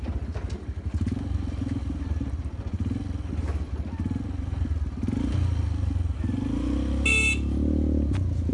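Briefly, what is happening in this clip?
Honda XR125 motorcycle's single-cylinder four-stroke engine running steadily.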